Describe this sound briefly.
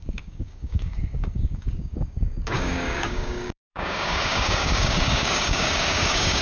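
Pressure washer jet spraying water onto the muddy steel body of a John Deere 675B skid steer.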